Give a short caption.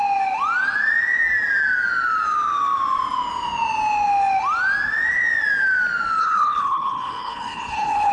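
Ambulance siren.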